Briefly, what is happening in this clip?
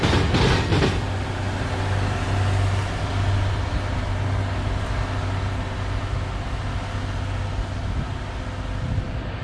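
Rail work train rolling past: a low steady engine drone.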